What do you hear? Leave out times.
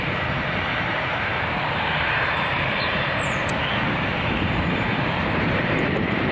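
Boeing 787's twin Rolls-Royce Trent 1000 turbofans running at low taxi thrust as the jet turns onto the runway.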